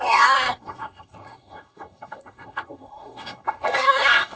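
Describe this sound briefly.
Village chickens clucking steadily.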